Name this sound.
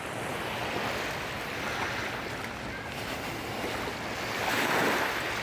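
ocean waves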